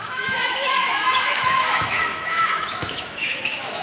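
Indoor handball game sound: a handball bouncing on the court several times at irregular intervals, with voices calling out in the sports hall.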